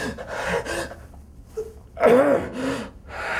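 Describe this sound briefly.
A man gasping, groaning and panting in pain in a string of short, strained outbursts, from a finger he has just cut off with a knife as atonement (yubitsume).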